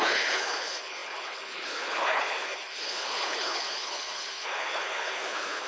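Hiss of an open intercom or radio channel with breath noise into a headset microphone, after a short loud burst at the very start. The hiss shifts in tone a few times.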